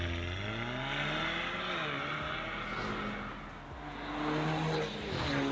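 Mercedes-Benz GLB 250's turbocharged four-cylinder engine through a de-catted, turbo-back Armytrix valvetronic exhaust, accelerating with its note rising about half a second in. Later it drives up and passes close by, louder, its pitch dropping as it goes past near the end.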